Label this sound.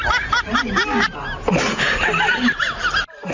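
laughter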